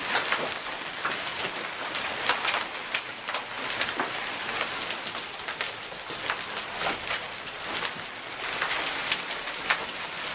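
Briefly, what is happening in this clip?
Hailstorm with heavy rain: a steady dense hiss of falling rain with many sharp clicks and taps of hailstones striking throughout.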